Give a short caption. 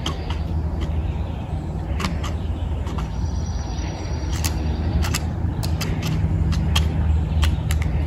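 Pileated woodpecker pecking into a wooden landscape timber to dig out an ant nest.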